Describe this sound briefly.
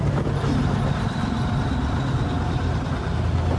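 Heavy truck engine running with a steady low drone as a large truck rolls past.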